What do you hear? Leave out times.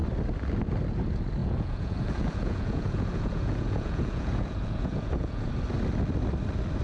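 Honda NC700X's 670 cc parallel-twin engine running steadily under way, mixed with wind rushing over an unshielded action-camera microphone.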